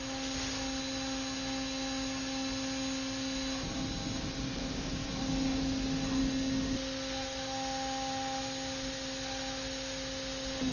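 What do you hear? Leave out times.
Hermle C400 CNC milling machine.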